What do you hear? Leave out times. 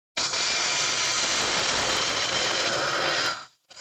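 Turning gouge cutting into a spinning wet spalted beech log on a wood lathe.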